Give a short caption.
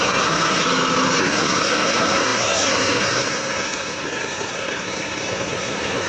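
Massey Ferguson tractor's diesel engine running steadily under work, with a few sharp knocks.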